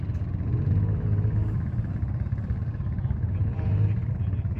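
Honda 4x4 ATV engine running under load as it wades through deep water, a steady low drone, the revs rising briefly about a second in and again near the end.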